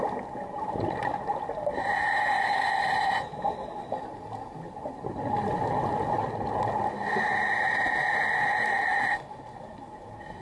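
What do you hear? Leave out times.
Scuba regulator breathing underwater.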